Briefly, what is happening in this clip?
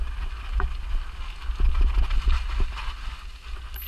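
Mountain bike ridden over a forest trail: tyre noise on dirt and roots, with irregular knocks and rattles from the bike over bumps and a low rumble of wind on the microphone.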